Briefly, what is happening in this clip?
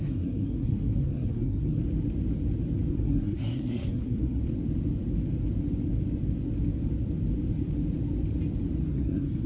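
Steady low rumble inside a commuter rail coach standing at a station.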